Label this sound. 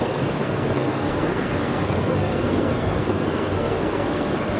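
background noise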